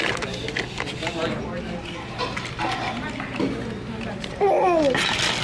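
Indistinct children's voices and low speech, with scattered small clicks; a louder voice slides up and down in pitch about four and a half seconds in.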